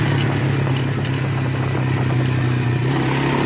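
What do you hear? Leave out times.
Honda FourTrax 300 ATV's single-cylinder four-stroke engine running while riding.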